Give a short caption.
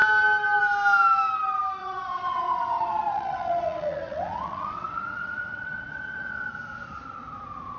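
Emergency vehicle siren wailing in two slow rising-and-falling sweeps, growing fainter as it goes.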